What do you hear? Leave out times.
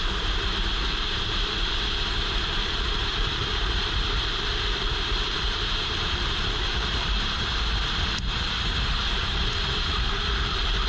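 Racing kart engine running at speed, its note rising and falling as it accelerates and lifts, under heavy wind rush on a helmet-mounted camera.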